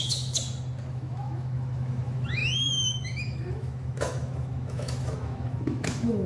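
Baby monkey giving a quick run of high-pitched, arching squeaks about two and a half seconds in, and one more near the end. A few sharp clicks at the start, over a steady low hum.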